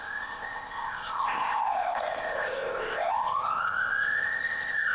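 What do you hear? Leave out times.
Police car siren wailing.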